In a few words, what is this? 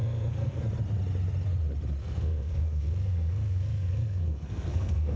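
motorcycle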